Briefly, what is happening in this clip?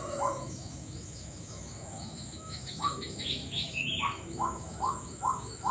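Frogs calling.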